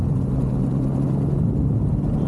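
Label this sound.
paramotor engine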